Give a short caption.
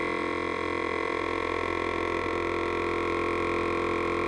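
Caso VC10 vacuum sealer's pump running steadily as it draws the air out of a bag of cooked corn, its hum growing slightly louder.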